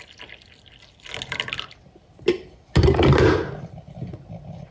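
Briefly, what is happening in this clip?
Filter coffee poured from a glass carafe into a ceramic mug.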